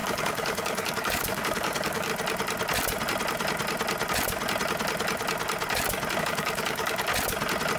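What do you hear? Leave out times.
1920s Goold, Shapley and Muir 1.5 hp Cub hit-and-miss single-cylinder stationary engine running on its first start after sitting for decades, not yet set up to run properly. It keeps up a fast mechanical clatter.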